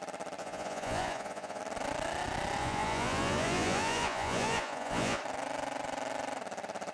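Twin-rotor model Wankel rotary engine, made from two O.S. 49-PI single-rotor engines, running and being revved. Its pitch climbs steadily for a couple of seconds, with several quick throttle blips where the note drops and rises again, the clearest about four and a half seconds in.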